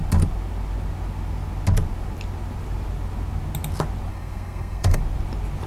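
Computer keyboard keystrokes: a handful of separate, sharp key clicks at irregular spacing, over a faint steady low hum.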